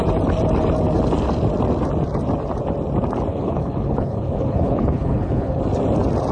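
Car tyres rumbling steadily over an open steel-grid bridge deck, heard from the moving car, with wind noise on the microphone.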